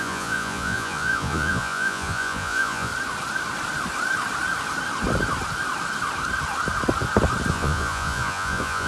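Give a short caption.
Emergency vehicle siren sounding continuously in a fast, repeated rising-and-falling yelp over a rain-soaked street.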